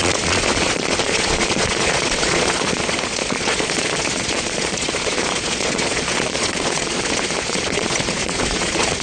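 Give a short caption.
Steady rain falling, an even hiss dotted with the ticks of individual drops.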